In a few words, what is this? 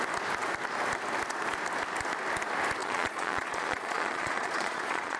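applause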